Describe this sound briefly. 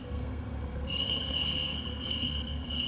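Consumer firework barrage (Brothers Pyrotechnics Xccelerator, a 200-shot Cat 2 combination Roman candle) firing.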